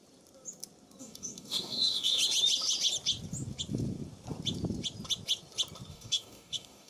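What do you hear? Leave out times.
Small songbirds chirping.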